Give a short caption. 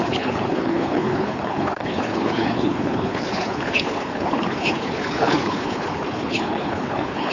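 Steady rush of the flooded North Saskatchewan River's water flowing through brush and over a paved path.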